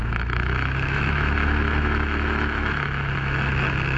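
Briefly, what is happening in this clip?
Off-road vehicle engine running steadily while driving.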